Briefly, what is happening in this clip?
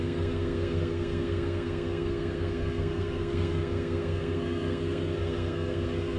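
Tour boat's engine running steadily under way: a constant low drone with a steady hum of tones above it, unchanging in pitch and level.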